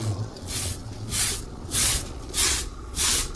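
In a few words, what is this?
broom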